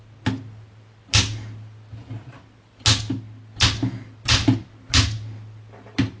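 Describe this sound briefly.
1920s Oliver No.11 typewriter's mechanism clacking as it is worked by hand.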